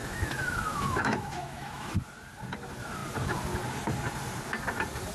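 Metal clanks and knocks as a new CV axle's outer joint is worked into the steering knuckle, the loudest about a second in and near the end. A whine rises and falls twice underneath.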